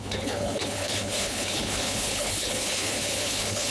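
Chopped aromatics and chili paste sizzling in hot oil in a wok, swelling about a third of a second in as a metal ladle starts stirring. The ladle scrapes and taps against the wok with irregular clicks.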